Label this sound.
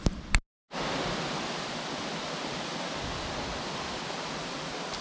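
rushing noise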